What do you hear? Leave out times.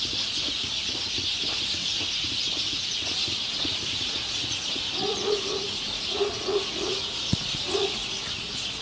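A steady high hiss throughout.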